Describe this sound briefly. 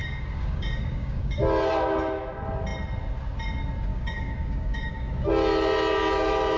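CSX diesel locomotive's air horn, several tones sounding together, blowing the grade-crossing signal: long, long, short, long.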